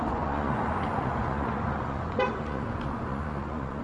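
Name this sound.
car horn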